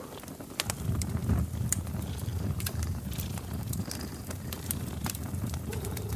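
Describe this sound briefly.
Wood fire crackling in a fireplace: scattered sharp pops and snaps over a steady low rumble.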